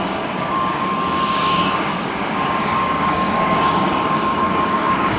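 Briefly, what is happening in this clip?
Boeing 747-8 airliner making a steady high whine over a broad rush of jet noise while a tug pushes it back.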